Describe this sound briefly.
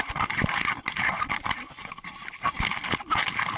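Scraping, rubbing and knocking of a dog-mounted GoPro Hero2 in its waterproof housing as the dog moves over sand and along the creek.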